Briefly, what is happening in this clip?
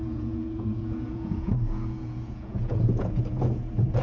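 Scania timber truck's diesel engine running steadily.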